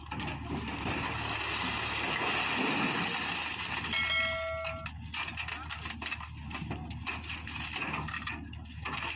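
JCB 3DX backhoe loader's diesel engine running under load with a steady low hum, over a rushing noise that builds through the first half. A single held high-pitched tone sounds for about a second roughly halfway through.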